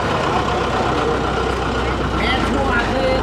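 Street background noise with a steady low engine rumble, like a vehicle idling close by, and faint voices.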